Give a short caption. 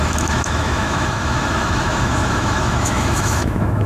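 Steady background hiss over a low hum.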